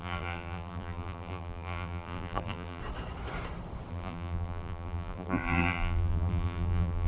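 Wind rumbling on the microphone while walking outdoors, with a louder brief rushing burst just before five and a half seconds in.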